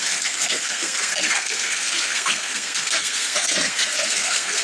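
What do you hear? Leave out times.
Rain pouring down onto a waterlogged yard: a steady hiss dotted with many sharp little ticks of drops striking.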